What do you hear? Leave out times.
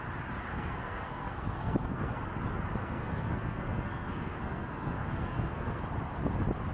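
City street traffic noise with a steady low rumble, heard from a moving bicycle, with a few short knocks.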